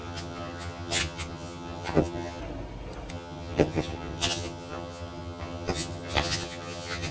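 Irregular light clicks and clinks of kitchen containers and utensils being handled on the counter, a few of them with a short ring.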